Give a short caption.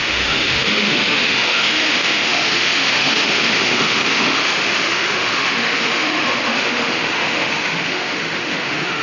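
Märklin HO model train running on metal track.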